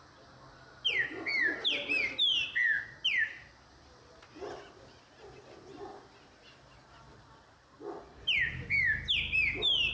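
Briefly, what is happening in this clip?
Green-winged saltator (trinca-ferro) singing.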